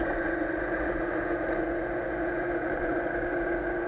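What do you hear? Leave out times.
Royal Enfield Interceptor 650's parallel-twin engine running at steady cruising revs, heard from the handlebars.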